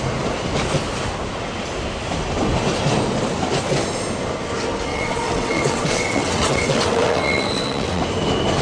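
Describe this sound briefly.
Freight train's container wagons rolling past on a curve: a steady rumble of wheels over the rails.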